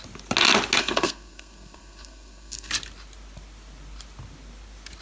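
Plastic makeup tubes and small cosmetic pots being handled and knocked together: a short clatter about half a second in, then a faint click or two around three seconds.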